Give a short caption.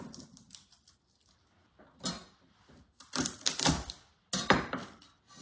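Garlic cloves being broken off, crushed and peeled on a wooden cutting board with a chef's knife: irregular knocks and clicks of the blade and cloves against the board.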